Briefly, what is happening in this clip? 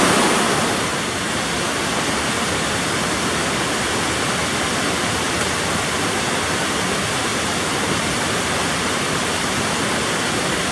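Waterfall pouring down a narrow rock cleft.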